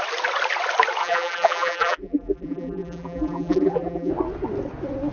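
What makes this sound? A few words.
pigeon, bull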